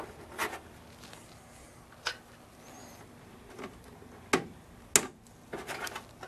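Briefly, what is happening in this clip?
Hands working wiring and a plastic zip tie against the underside of a car hood: a handful of separate sharp clicks and light knocks.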